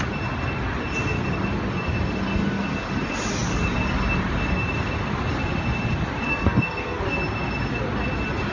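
Steady mechanical background noise, like a train or heavy traffic, with a faint steady high tone; a brief knock comes near the end.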